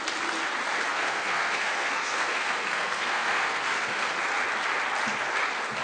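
Audience applauding, swelling quickly at the start and then holding steady.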